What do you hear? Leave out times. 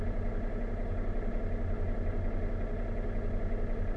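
Diesel railcar engine idling steadily while the train stands at a station, heard from inside the carriage as a constant low hum.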